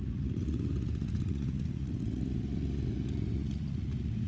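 Several motorcycles riding off at low speed, their engines rumbling together, with one engine's note rising and falling about halfway through.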